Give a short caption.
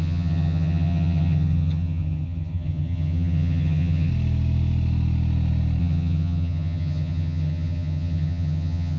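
Small Komatsu wheel loader's engine running under load, its speed dipping and picking up again several times as the bucket scoops and lifts sand.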